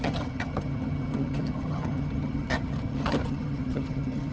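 Sharp plastic clicks and knocks, a handful spread through the few seconds, as the parts of a plastic bait bucket are handled and a perforated holder is lifted off its rim, over a steady low hum.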